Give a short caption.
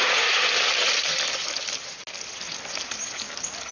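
Hot cooking oil sizzling and crackling in an iron wok over a wood fire.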